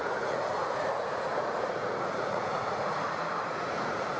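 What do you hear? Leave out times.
Electric locomotive hauling a long train of enclosed double-deck car-transporter wagons along the line.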